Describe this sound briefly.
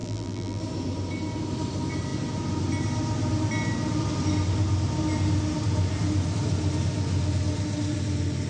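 Heavy freight train passing close by.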